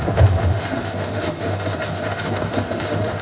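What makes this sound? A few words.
spoon in pot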